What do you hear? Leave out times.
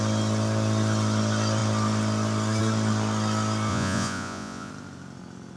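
Farmertec backpack leaf blower (RedMax 8500 clone) with its two-stroke engine running steadily at high throttle.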